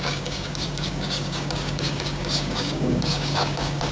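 Chalk scratching and tapping on a chalkboard as words are written by hand, a quick run of short strokes.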